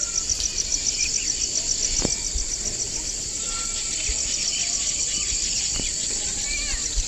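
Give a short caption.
Steady high-pitched chorus of insects with a fast pulsing trill.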